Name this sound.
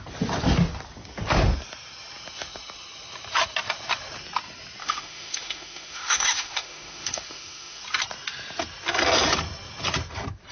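car door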